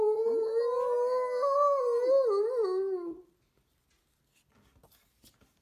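A long, loud howl, held on one pitch for about three seconds, then wavering up and down and falling before it stops.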